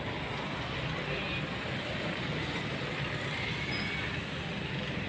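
Toyota Fortuner SUV driving slowly past at close range, its engine and tyres a steady low rumble over road traffic noise.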